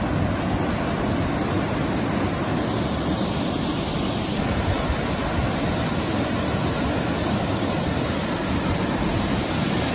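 Steady, even rush of Aguasabon Falls, a waterfall pouring down into a rocky gorge.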